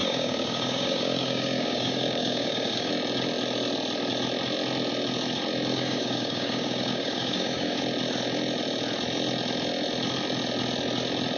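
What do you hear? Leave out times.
Petrol chainsaw engine idling steadily, not cutting, without revving.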